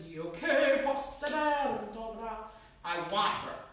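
Speech: a woman talking in a room.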